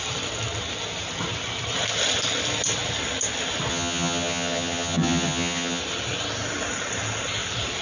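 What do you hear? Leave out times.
Hot oil sizzling faintly and steadily around urad dal batter balls (bora) frying in a kadai.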